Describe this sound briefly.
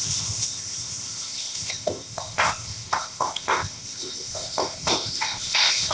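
Onion-tomato masala frying in oil in a pan.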